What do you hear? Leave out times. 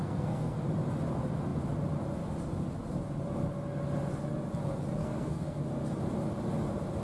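Inside the upper deck of a MAN ND323F A95 double-decker bus under way.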